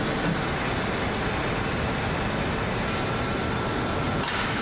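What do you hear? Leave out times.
Steady machinery noise of a ceramic tile production line running: belt conveyors and rollers carrying tiles.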